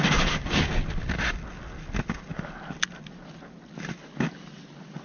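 Close rustling and handling noise as clothing brushes past the microphone, then a few scattered sharp clicks and knocks from handling the fishing rod and reel.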